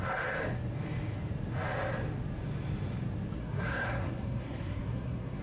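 A woman breathing hard while straining to hold a seated V-sit ab hold: four noisy breaths about two seconds apart.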